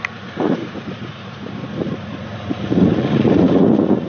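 Wind buffeting the microphone in irregular gusts, loudest near the end, over the low steady hum of an approaching Norfolk Southern diesel freight locomotive. A single sharp click a moment in.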